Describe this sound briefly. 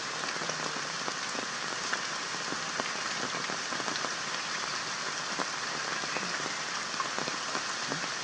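Steady rain falling on foliage: an even hiss with many small drop ticks scattered through it.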